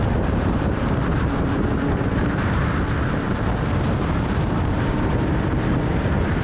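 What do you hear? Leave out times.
Kawasaki Ninja ZX-10R's inline-four engine holding a steady, slowly drifting note at cruising speed under a loud, constant rush of wind noise.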